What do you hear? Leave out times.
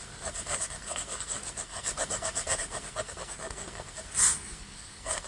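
Black ink pen scratching on paper in faint, quick scribbling and hatching strokes that come in irregular flurries with short pauses between.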